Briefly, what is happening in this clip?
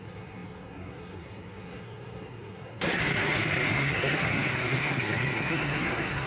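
Busy city street ambience: traffic and vehicle engines mixed with the chatter of a crowd.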